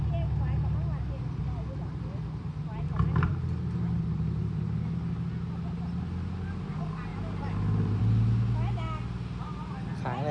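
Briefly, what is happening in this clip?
A small dump truck's engine running as the truck drives off.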